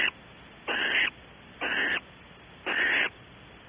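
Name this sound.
barn owl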